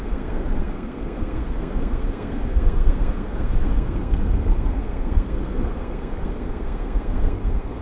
Lithuania, Utena, freezing tree in wind
close-up recording of freezing tree in a wind
15 December 2012, 20:20